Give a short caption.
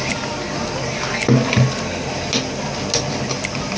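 Small screwdriver, screws and the plastic back of a BaoFeng BF888s walkie-talkie as its belt clip is screwed on: scattered light clicks and taps.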